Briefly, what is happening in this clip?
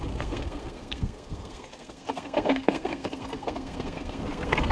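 Silverback Stride SX 29 hardtail mountain bike ridden over a rough trail: wind rushing over the microphone with many sharp clicks and knocks of the bike rattling over the ground.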